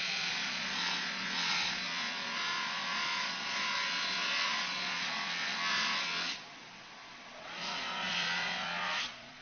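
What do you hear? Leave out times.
Abrasive rubbing against a workpiece by hand.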